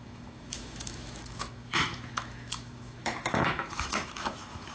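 Card stock box being worked by hand: scattered sharp taps and clicks of paper and a small tool against the tabletop as the backing is picked off double-sided tape and the flap is pressed shut. The loudest tap comes about two seconds in, with a cluster of paper rustles and clicks around three and a half seconds.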